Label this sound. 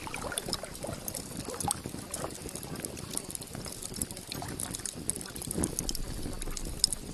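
water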